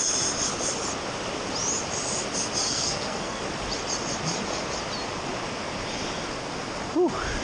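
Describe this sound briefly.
Shallow creek water rushing steadily over rock ledges and riffles, loud enough to drown out a voice.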